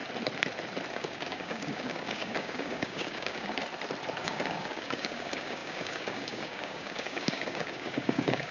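Steady rain falling, single drops ticking sharply through an even hiss.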